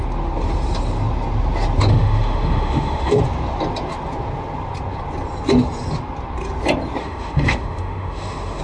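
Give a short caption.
Hand tools and metal parts clicking and knocking in a car's engine bay while radiator hose jubilee clips are worked on.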